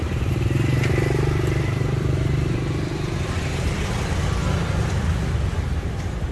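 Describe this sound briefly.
Street traffic.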